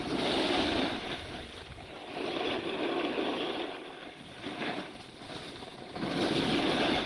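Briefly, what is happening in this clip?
Skis sliding and carving on packed snow, with wind on the microphone.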